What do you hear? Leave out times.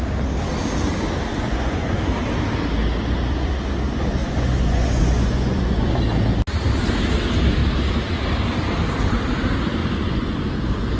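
Steady road traffic noise with a deep rumble underneath, breaking off abruptly a few times.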